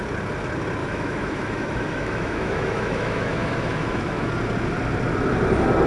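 A heavy vehicle's engine running steadily with a low hum, growing louder near the end.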